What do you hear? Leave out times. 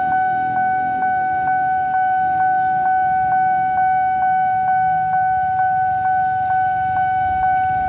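Railway level-crossing warning bell ringing in a steady, even repeating rhythm on one high tone while the barrier is down, signalling that a train is approaching. Waiting motorcycles idle in a low rumble underneath.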